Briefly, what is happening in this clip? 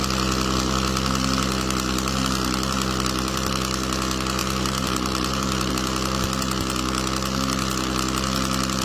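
Audi A7 3.0T's supercharged V6 started through an ARMYTRIX cat-back valved exhaust.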